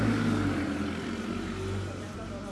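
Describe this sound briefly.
A road vehicle passing by.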